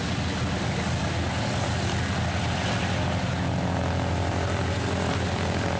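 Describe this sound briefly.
Boeing B-29 Superfortress taxiing and turning, its four Wright R-3350 radial engines and propellers running at taxi power: a loud, steady, deep drone.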